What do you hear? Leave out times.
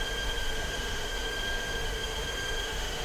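Creality CR-10S's dual Z-axis stepper motors whining at a steady high pitch while the lead screws drive the gantry down during auto-homing.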